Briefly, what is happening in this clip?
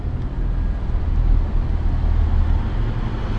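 Steady low rumble of riding outdoors.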